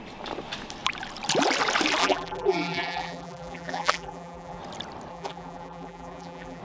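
Flathead catfish splashing in shallow river water while held by hand to be revived for release, with a loud burst of splashing about one and a half seconds in and quieter sloshing and drips around it.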